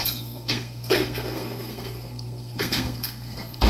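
Wooden spoon working a thick tomato sauce in a large skillet, giving a few soft scrapes and knocks, the loudest near the end. A steady low hum runs underneath.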